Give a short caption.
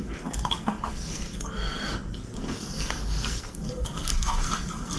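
Close-miked chewing and biting of chicken kottu and devilled chicken eaten by hand, with many short, irregular mouth clicks and a few crunchy bites.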